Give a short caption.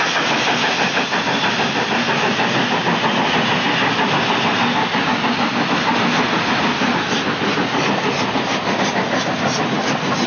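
Steam-hauled trains passing close by: a heavy rush of noise.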